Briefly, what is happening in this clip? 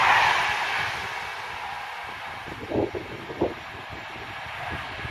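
Electric locomotive BB 7409 hauling a rake of passenger coaches past at speed. Rail noise and a steady high whine build as the train approaches.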